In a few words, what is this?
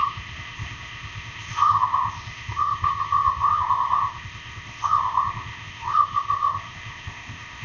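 dove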